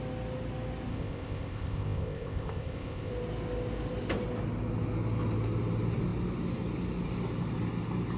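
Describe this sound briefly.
Kobelco crawler excavator running steadily with a constant whine as its steel bucket digs into red, stony soil.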